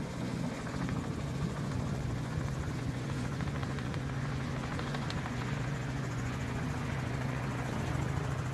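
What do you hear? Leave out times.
Helicopter in flight, its engine and rotor running with a steady hum and wide rushing noise that hold at an even loudness throughout.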